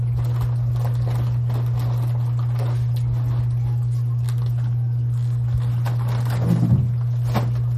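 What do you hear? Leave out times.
A steady low hum throughout, with a few knocks and scrapes from work at a charcoal kettle grill.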